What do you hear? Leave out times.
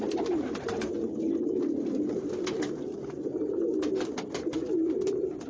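A flock of domestic high-flyer pigeons cooing continuously, many birds overlapping in a steady low murmur, with scattered light clicks.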